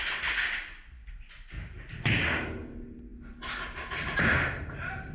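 Bursts of rapid airsoft gunfire, one at the start and another about three and a half seconds in, with two sharp knocks, the first followed by a brief ringing hum.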